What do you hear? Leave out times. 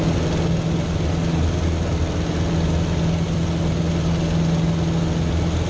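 Citabria light aircraft's piston engine and propeller running steadily in flight, a constant low drone with no change in pitch.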